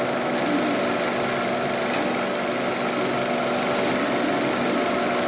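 Philips DP70 70mm cinema projector running: a steady mechanical whirr with a constant electrical hum.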